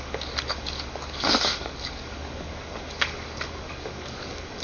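Close-up eating sounds of palabok rice noodles: chewing with scattered crisp clicks, and one short loud slurp about one and a half seconds in.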